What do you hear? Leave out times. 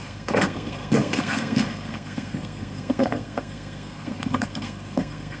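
Cardstock being handled as a paper card box is folded and pressed together.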